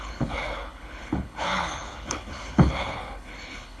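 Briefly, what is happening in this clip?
A 24 kg kettlebell being jerked one-armed without a break.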